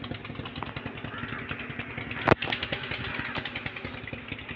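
A small engine running steadily with a rapid, even pulse, and one sharp click about halfway through.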